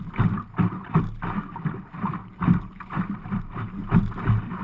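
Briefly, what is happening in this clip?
Small waves slapping against the hull of an Optimist sailing dinghy, making many irregular knocks, with wind buffeting the microphone.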